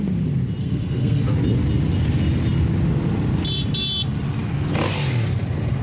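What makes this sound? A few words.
motorcycle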